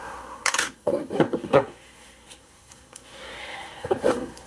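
Handling noises from a model glow engine and its small metal parts on a workbench: a few sharp knocks and clinks about one to two seconds in, a stretch of scraping past the middle, and more knocks near the end.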